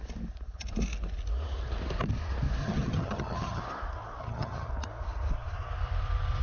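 Wind buffeting the microphone: a loud, gusty low rumble, with a few scattered clicks.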